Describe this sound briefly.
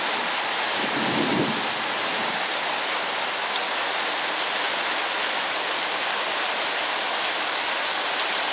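Heavy rain pouring down, a dense, even hiss that holds steady throughout.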